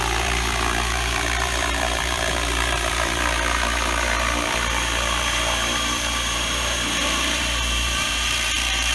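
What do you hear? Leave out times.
Small unmanned helicopter's motor and rotor running in flight: a steady high whine over a low drone, the pitch sweeping as it lifts off and climbs away.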